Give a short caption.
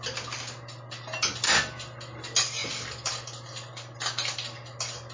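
Metal spoon clinking and scraping in a stainless steel wok as cooked clams in coconut broth are scooped into a glass bowl. It makes a string of sharp, irregular clinks.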